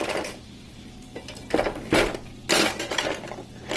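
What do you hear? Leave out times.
Metal kitchen utensils clattering in a drawer as a hand rummages through it for a spatula: a run of separate clinks and clanks.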